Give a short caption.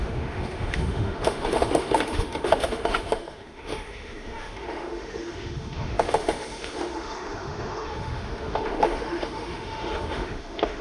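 Mountain bike riding down a dirt singletrack: steady tyre noise on the dirt and the rattle of the bike over roots and bumps. A few sharp knocks come through.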